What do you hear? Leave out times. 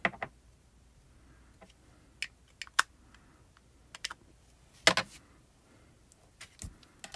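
Irregular sharp plastic clicks and taps of an ink pad being tapped onto a clear photopolymer stamp on an acrylic block, and the block being set down and pressed onto cardstock.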